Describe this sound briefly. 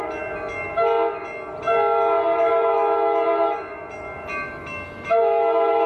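A Coaster commuter train rolls past with steady wheel and rail noise.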